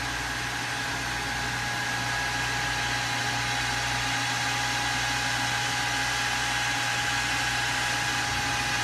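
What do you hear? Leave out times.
Steady machinery hum in a boat's engine compartment.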